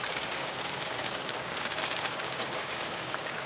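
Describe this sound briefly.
Food sizzling on the stove.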